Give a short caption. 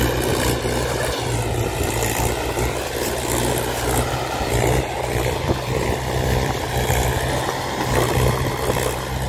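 Mahindra 575 tractor's diesel engine labouring under a heavy trolley load, with a steady low note and a wavering higher whine.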